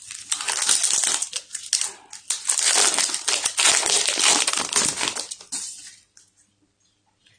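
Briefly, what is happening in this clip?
A 2020 Topps Gypsy Queen baseball card pack being torn open by hand.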